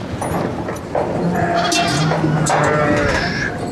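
Sheep bleating, several overlapping calls in the middle of the stretch, with a few sharp knocks among them.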